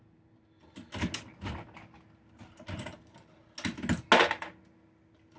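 Progressive reloading press cycled by hand while loading .38 Special rounds: a run of sharp metal clanks and clicks from the press's handle and moving parts, coming in bunches about a second apart, the loudest a little past four seconds in.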